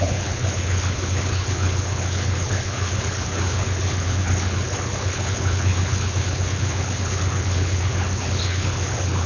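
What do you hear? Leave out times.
Underwater treadmill running: a steady machine hum with a constant high-pitched whine over it.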